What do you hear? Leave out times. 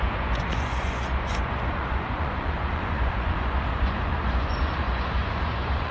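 Norfolk Southern freight train's diesel locomotives approaching, a steady low rumble.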